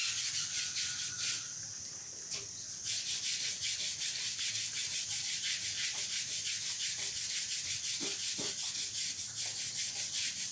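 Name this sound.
scrubbing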